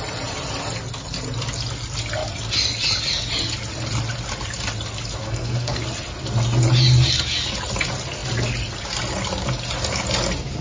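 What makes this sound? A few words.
water tap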